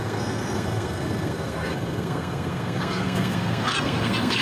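Steady low rumble of city traffic, with two short, sharp sounds about four seconds in that stand out as the loudest moments.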